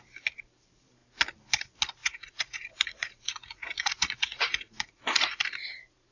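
Computer keyboard typing: a few key presses at first, then a quick, dense run of keystrokes from about a second in that stops shortly before the end.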